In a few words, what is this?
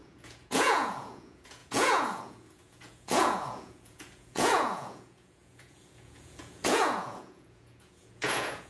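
impact wrench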